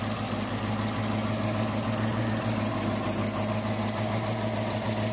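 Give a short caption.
Classic Ford's engine idling with a steady, even low hum.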